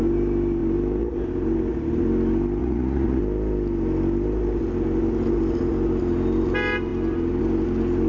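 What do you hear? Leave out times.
Honda CB1000 motorcycle's inline-four engine running steadily through a straight exhaust pipe.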